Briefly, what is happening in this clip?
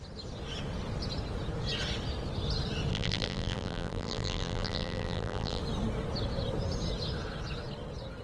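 Many small birds chirping and calling over a steady outdoor background hiss.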